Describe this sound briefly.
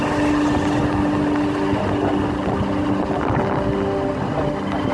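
Motorcycle engine running while riding along.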